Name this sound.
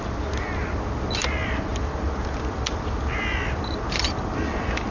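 crow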